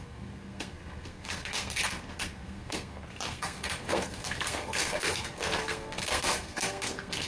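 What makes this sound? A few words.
snack wrapper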